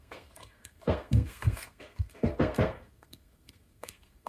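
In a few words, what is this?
paper pages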